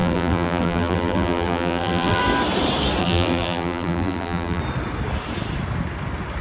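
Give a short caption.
Tram passing close by with a steady rumble.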